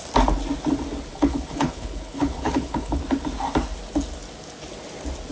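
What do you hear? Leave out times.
A run of light taps and clicks from gloved hands handling resin coasters on a plastic-covered table.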